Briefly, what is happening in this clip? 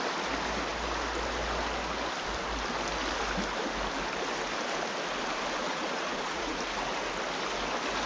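Shallow mountain river running over stones and gravel riffles: a steady rushing hiss, with a low rumble that comes and goes.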